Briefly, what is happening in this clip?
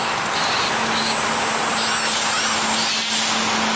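Steady road traffic noise, with a low steady hum underneath.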